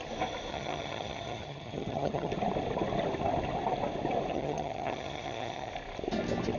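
Underwater bubbling and gurgling from a scuba diver's exhaled bubbles. It swells about one and a half seconds in and again near the end.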